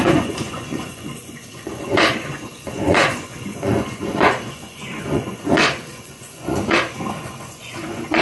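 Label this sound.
knife chopping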